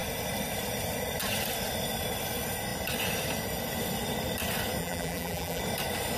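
Propane burner running steadily under a large aluminum crawfish pot at a rolling boil, the water churning. A metal stir paddle knocks against the pot and basket about five times.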